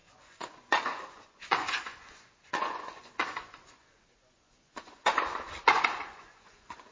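Frontenis rally: sharp cracks of the hollow rubber ball off the strung rackets and the frontón wall, about one a second, each with a short echo, with a brief lull a little past the middle.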